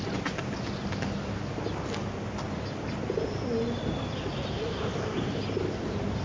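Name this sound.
bird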